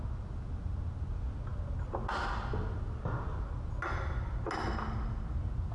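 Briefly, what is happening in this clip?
Scattered metallic clinks and knocks, some with a ringing tone.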